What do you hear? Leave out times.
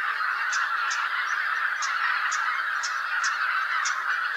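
A large flock of greater white-fronted geese calling together as they come in to roost.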